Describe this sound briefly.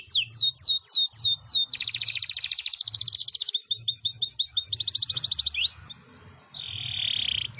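Domestic canary singing long phrases of rapid repeated trills, each fast high note falling in pitch.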